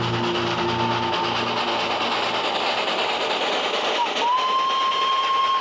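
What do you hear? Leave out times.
Darjeeling Himalayan Railway narrow-gauge steam train running, with two whistle blasts.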